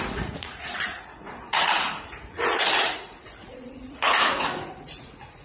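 Small plastic balls clattering as they are rummaged out of a plastic basket and dropped into plastic bowls: five or six short, irregular knocks.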